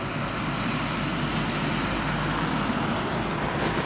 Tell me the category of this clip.
Soundscapes > Urban